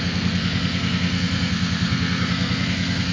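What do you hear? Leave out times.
A 2002 Chrysler Concorde's engine idling steadily, heard close up in the engine bay, with a hiss over it. The owner finds the idle a bit high and inconsistent and suspects a major vacuum leak.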